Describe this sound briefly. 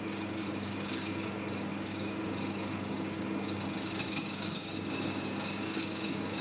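Small metal lathe running with a steady motor hum while a hand file is held against the spinning workpiece.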